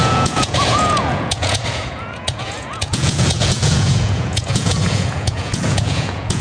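Aerial firework shells bursting in quick succession: a dense run of sharp bangs and crackles over a deep rumble.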